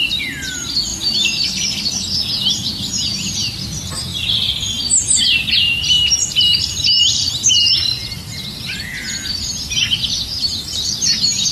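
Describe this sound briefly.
Birds chirping and twittering continuously in quick, overlapping high calls, over a steady low background rumble.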